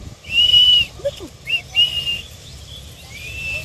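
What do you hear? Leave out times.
Rose-ringed parakeet giving short, clear whistled calls.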